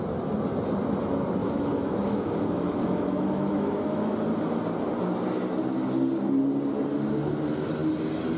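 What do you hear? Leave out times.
EP07 electric locomotive pulling away with a train of passenger coaches, its hum rising slowly in pitch as it gathers speed.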